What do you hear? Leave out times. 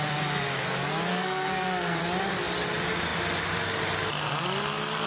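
Petrol chainsaw carving into timber, its engine revving up and dropping back again and again as the chain bites into the wood.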